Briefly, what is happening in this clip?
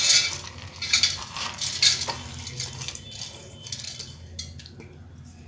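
Steel bowl scraping and knocking against a stainless-steel mixer-grinder jar as soaked moong dal is tipped and scraped into it.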